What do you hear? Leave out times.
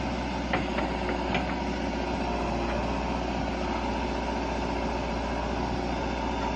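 JCB 3DX backhoe loader's diesel engine running steadily while the backhoe arm digs.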